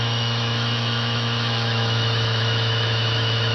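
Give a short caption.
Engine of a firewood processor running at a steady speed with a constant drone.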